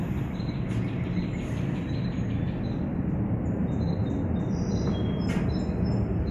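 Steady low rumbling outdoor noise with a few faint, short, high bird chirps above it.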